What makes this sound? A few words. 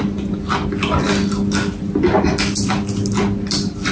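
chewing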